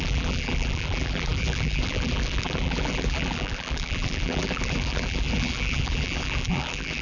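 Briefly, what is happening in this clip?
Capra mountain bike descending a bone-dry dirt singletrack: a steady low rumble of wind buffeting the camera microphone, with tyre noise and scattered knocks and rattles from the bike over roots and stones.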